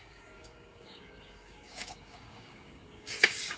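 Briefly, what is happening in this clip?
Paper pages of a hardcover art book being turned and handled: a few brief, soft rustles.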